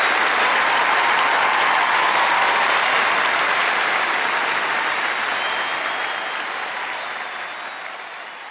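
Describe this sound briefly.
Large theatre audience applauding.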